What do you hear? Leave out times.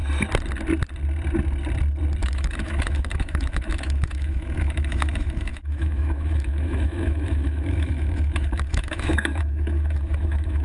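Surly Ice Cream Truck fatbike on 4.8-inch Knard tyres ridden over dirt singletrack, heard through a handlebar-mounted camera: a steady low rumble of wind and trail vibration, with frequent knocks and rattles as the bike rolls over roots and rocks.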